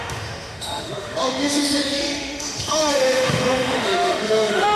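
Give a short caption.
Basketball game in a gym: the ball bouncing on the hardwood floor, sneakers squeaking, and players and spectators calling out, echoing through the hall.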